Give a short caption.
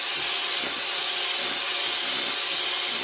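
Electric hand mixer running steadily, its beaters whipping instant coffee, sugar and hot water as the mixture thickens into foam.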